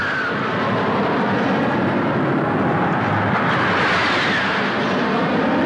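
A formation of F-86 Sabre jet fighters flying over, their J47 turbojets making a steady rushing jet noise. A whine falls in pitch at the start, and another rises and then falls about four seconds in as aircraft pass.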